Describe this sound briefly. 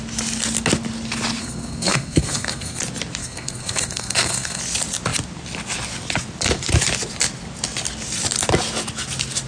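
Scattered light rustles and clicks of cards and packaging being handled.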